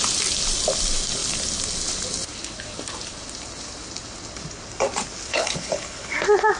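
Minced meat and onions sizzling in a frying pan on a gas stove, stirred with a wooden spatula that clicks against the pan. The sizzle is loud at first and drops off sharply about two seconds in, leaving scattered spatula clicks.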